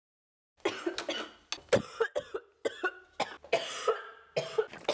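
A woman coughing hard in a rapid, unbroken fit of many coughs, starting about a second in. The coughing comes from having breathed in the spices of a sweet chili popcorn seasoning.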